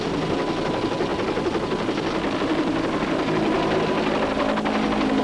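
Steady running noise of a hovering Westland Whirlwind rescue helicopter's turbine engine and rotor, heard from the open cabin doorway. A steady low hum runs under it, and a second, slightly higher hum joins about halfway through.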